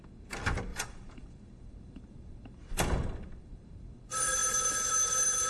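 An old-fashioned desk telephone's bell rings once, a steady ring of about a second and a half that starts about four seconds in and stops just before the end. Before it come a few sharp knocks, the loudest about two and a half seconds in.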